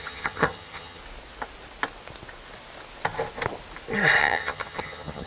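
Light, scattered clicks and knocks of hands handling the metal parts and hoses of an outboard kicker motor's steering linkage, with a short sniff about four seconds in.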